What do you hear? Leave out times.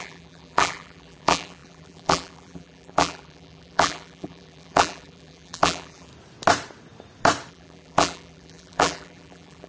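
Wooden stakes being pounded into the ground with a wooden club.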